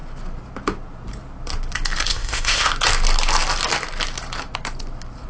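Foil wrapper of an Upper Deck hockey card pack being torn open and crinkled by hand, the crackling loudest through the middle. A short sharp click comes about half a second in.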